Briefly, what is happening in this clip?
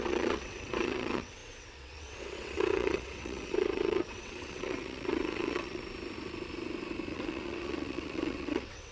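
Skil 9206 corded reciprocating saw fitted with a Milwaukee nail-embedded wood-cutting blade, sawing through a pallet to break it down.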